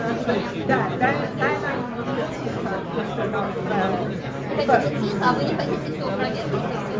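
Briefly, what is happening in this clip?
Indistinct chatter of many people talking at once in a large hall, with no single voice standing out.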